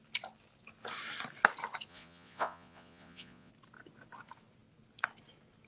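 A person chewing food close to a phone's microphone: faint, irregular wet mouth clicks and smacks, with a brief soft noise about a second in.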